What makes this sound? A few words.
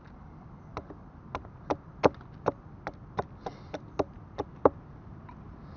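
hatchet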